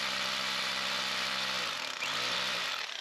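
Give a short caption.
DeWalt rotary hammer drill running under load, boring into a concrete floor.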